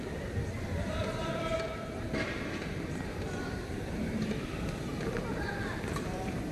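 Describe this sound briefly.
Badminton singles rally.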